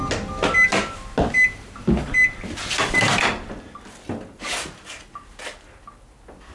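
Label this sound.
microwave oven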